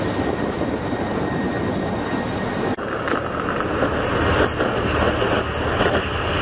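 Military aircraft engines passing overhead in formation, a steady rushing drone. About two and a half seconds in, the sound switches to a different steady noise rush on a warship's deck, and it switches back to the aircraft drone near the end.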